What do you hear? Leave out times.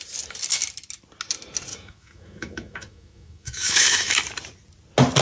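A combination square being set down and slid on steel angle, and a marker pen drawing lines on the steel.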